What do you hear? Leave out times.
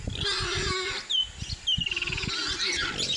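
Common warthogs fighting: many short low grunts and snorts, with birds chirping and trilling in the background.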